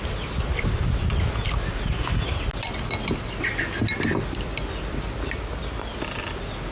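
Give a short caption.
Metal spoon clinking against a ceramic soup bowl while eating, a few light, sharp clinks spread through.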